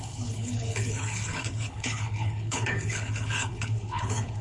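A flat steel spatula scrapes and clinks against a black iron kadhai and a plate while scooping up fried fish pieces. The sharp knocks come in a busy run from about a second in until near the end, over a steady low hum.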